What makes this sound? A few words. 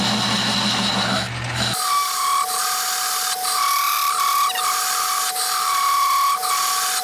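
metal lathe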